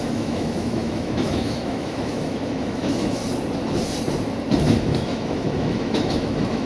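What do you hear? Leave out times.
Diesel railcar heard from inside its passenger cabin while running along the line: a steady rumble of engine and running gear, with clicks of the wheels over rail joints coming now and then.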